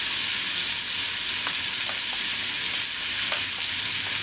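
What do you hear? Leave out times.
Thinly sliced beef sizzling steadily in a small nonstick frying pan over a gas flame, with a few faint pops.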